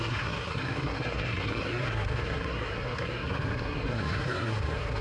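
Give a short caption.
Motorcycle engine running at low revs, a steady low rumble while the bike creeps along at walking pace.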